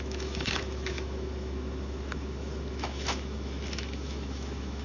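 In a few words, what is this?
cat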